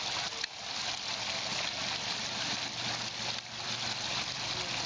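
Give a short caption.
Water from a handmade model waterfall pouring and splashing steadily into a small trough, a continuous hiss of falling water.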